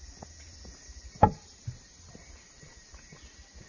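Footsteps on a forest dirt trail under a steady high-pitched insect drone, with one sharp click about one and a half seconds in.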